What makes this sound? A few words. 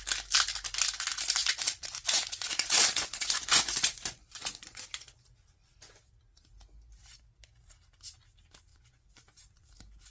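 foil wrapper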